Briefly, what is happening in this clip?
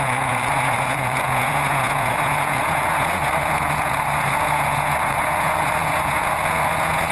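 Race boat's engine running hard at speed, under a loud steady rush of spray and water.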